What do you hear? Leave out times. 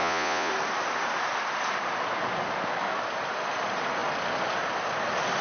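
Road traffic with heavy diesel vehicles passing at a roundabout, their engine pitch rising and falling several times as they pull away and change gear.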